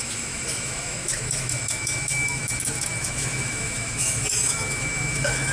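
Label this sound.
utensils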